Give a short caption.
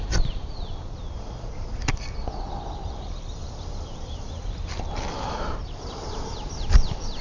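Hunting knife shaving curls off a fresh green stick.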